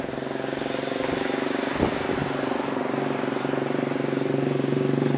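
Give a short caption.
Airbus A330-900neo's Rolls-Royce Trent 7000 turbofans on final approach, a steady jet hum with a hiss over it that grows louder as the airliner nears.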